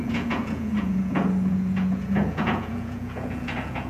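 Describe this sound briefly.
Heavy truck hauling a shipping container.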